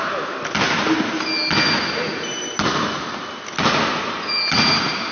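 Basketball dribbled slowly on the floor, six sharp bounces about a second apart, each echoing in a large gym hall.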